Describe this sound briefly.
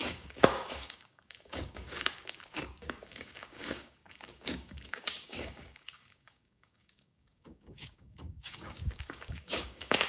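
Hands kneading and squeezing a large mass of thick glitter slime, making dense runs of small wet pops and clicks.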